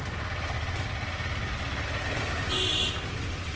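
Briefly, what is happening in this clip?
KTM 390 Adventure's single-cylinder engine running steadily as the motorcycle is ridden slowly along a street.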